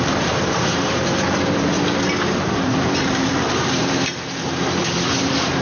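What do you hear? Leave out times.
Tracked demolition excavator's diesel engine running steadily while its demolition grab crushes and tears into the building, with crunching and clattering of breaking concrete and metal debris.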